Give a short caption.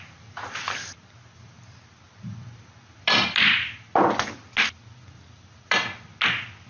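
Snooker balls and cue: a series of about a dozen sharp clicks, some close in pairs, as the cue tip strikes the cue ball and the balls knock together and drop into pockets.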